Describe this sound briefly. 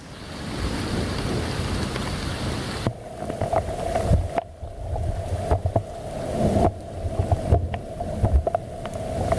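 Thunderstorm noise: deep rumbling that swells and fades again and again, several times cutting off abruptly, with wind buffeting the microphone.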